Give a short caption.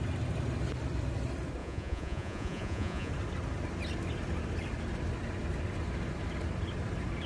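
Caged budgerigars chirping and chattering.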